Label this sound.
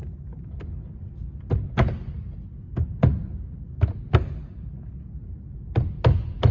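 door panel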